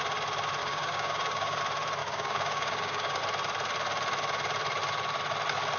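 Singer serger (overlocker) running at a steady speed, overlocking the leg seam of a pair of pants while its blade trims off the excess fabric.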